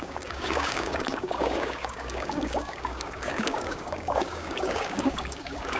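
Footsteps wading through shallow water over a stony bottom: irregular splashes and sloshes with small clicks.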